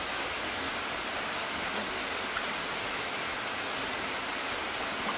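Heavy rain pouring down in a steady, even hiss, with water splashing onto a flooded tiled floor.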